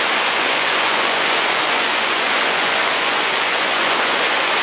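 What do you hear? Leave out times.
Steady, even rushing noise with no breaks or separate sounds.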